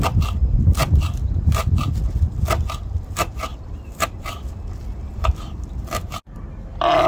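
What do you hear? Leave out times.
Chef's knife chopping fresh chives on a wooden cutting board.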